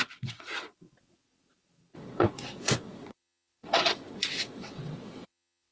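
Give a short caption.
Small magnetic balls clicking and snapping together as they are handled and set into place, in quick runs of sharp clicks with pauses between.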